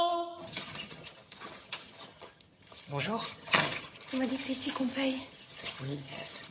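A choir of men chanting in unison, with held sung notes, cutting off abruptly just under half a second in. Then a quiet room with a few short spoken phrases and a couple of light knocks.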